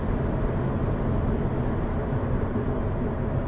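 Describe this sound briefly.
Car driving at steady road speed: an even low rumble of tyre and engine noise with no sudden events.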